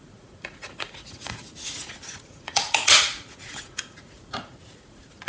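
Plastic Raspberry Pi enclosure pieces being handled and snapped together around the board: scattered small clicks and rubbing, with one loud snap about three seconds in.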